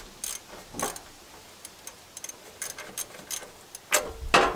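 Irregular light metallic clicks and taps from a wrench working a stuck spark plug loose on an old riding mower engine, with a louder knock about four seconds in.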